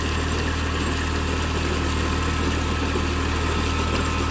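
Eicher 380 tractor's diesel engine running steadily as it pulls a rotavator through a flooded paddy field.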